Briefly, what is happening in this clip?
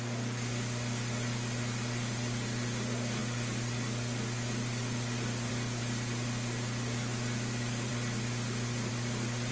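Whirlpool Heavy Duty Super Capacity top-loading washing machine running: a steady, loud motor hum with a whirring wash noise over it, unchanging throughout.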